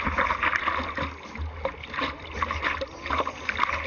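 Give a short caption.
Water sloshing and splashing against a board-mounted camera as a surfer paddles a surfboard, with irregular surges of splash over a steady low rumble of water and wind buffeting the microphone.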